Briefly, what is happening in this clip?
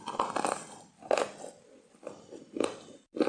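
Close-up biting and crunchy chewing of a hard, chalky block.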